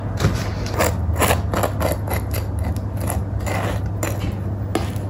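A run of short, crisp snips and scrapes at an irregular pace, two or three a second, over a steady low hum.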